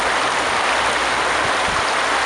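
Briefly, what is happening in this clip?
Shallow river running over rocks, a steady rushing of water.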